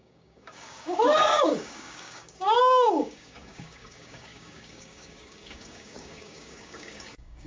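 Water jet of a toilet bidet attachment spraying with a steady hiss, starting suddenly about half a second in and cutting off sharply near the end. Over it, a woman gives two high-pitched cries that rise and fall, about one and two and a half seconds in.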